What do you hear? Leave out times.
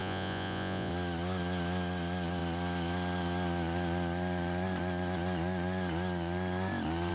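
Small petrol engine of a CY80 mini hand tiller running steadily under load as its rotary tines churn the soil.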